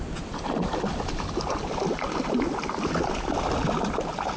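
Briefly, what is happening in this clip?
Water splashing and lapping in short, irregular bursts while a hooked rainbow trout is fought and reeled in on a spinning rod.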